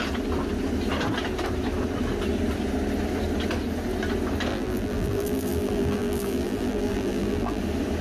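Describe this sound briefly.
JCB backhoe loader's diesel engine running steadily under load as the backhoe bucket digs into stony ground, with scattered knocks and scrapes of rock and dirt against the steel bucket.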